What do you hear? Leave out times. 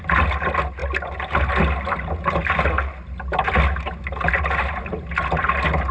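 Water rushing and slapping against the hull of an Optimist sailing dinghy under way. Wind adds a steady low rumble on the microphone.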